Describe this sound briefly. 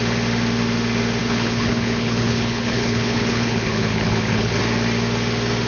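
Fire engine's pump and its engine running steadily with a rushing flow.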